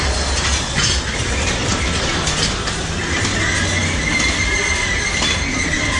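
Ghost train car rolling on its track with a low rumble and a few knocks, its wheels letting out a long high squeal from about halfway in until near the end.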